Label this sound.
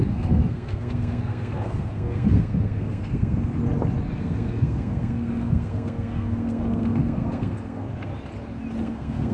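fabric cover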